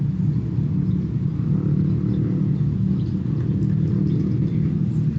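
A steady low rumble, with a constant thin high-pitched whine above it, broken by one sharp click shortly before the end.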